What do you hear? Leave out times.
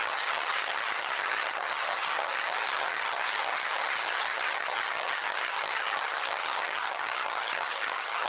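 Audience applauding: a roomful of people clapping steadily without a break.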